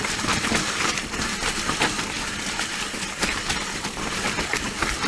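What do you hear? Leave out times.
Specialized Turbo Levo electric mountain bike rolling over a rough dirt and stone trail: tyres crunching on the ground and the bike rattling with frequent sharp knocks and clicks.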